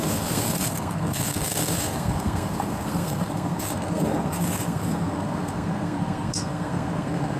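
Rustling as cotton and a plastic packet are handled, in soft bursts, with one sharp click about six and a half seconds in. A steady low hum runs underneath.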